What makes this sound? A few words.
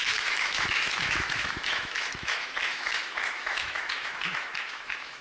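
applause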